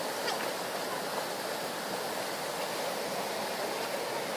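Fast, shallow river rushing over rocks in a steady, unbroken rush of white water.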